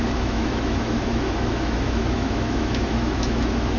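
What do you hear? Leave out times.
Steady fan-like background hum and hiss.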